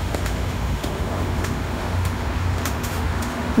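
Footsteps on pavement, a few faint irregular ticks, over a low steady rumble of wind on the microphone; a voice starts speaking near the end.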